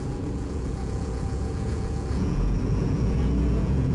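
Mercedes-Benz O500U city bus's diesel engine and Voith automatic drivetrain heard from on board while driving, a steady low rumble that grows louder about two and a half seconds in.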